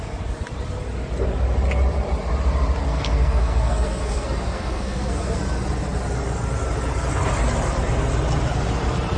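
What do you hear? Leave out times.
A heavy truck's diesel engine running: a steady low rumble, with a higher engine note that slowly rises and falls.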